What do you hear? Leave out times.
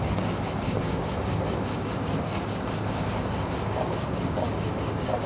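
Chorus of insects in the trees: a steady, rapidly pulsing high-pitched buzz.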